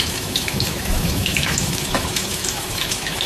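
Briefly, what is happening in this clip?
Sliced red onion and peppers sizzling in hot oil in a frying pan as they are stir-fried: a steady hiss with frequent crackling pops as more pieces drop in.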